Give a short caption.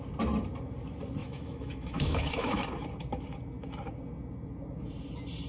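Kitchen handling sounds: a cabinet door, a carton and a stainless steel mug with its lid being knocked and set down on the counter. They come as a series of separate knocks and clatters over a steady low hum.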